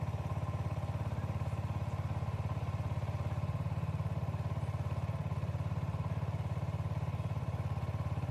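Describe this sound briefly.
Small boat engine running steadily at constant speed, a loud, even drone.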